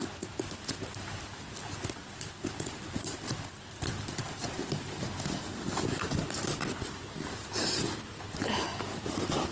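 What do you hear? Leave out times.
A cardboard parcel being cut open with scissors and torn apart by hand.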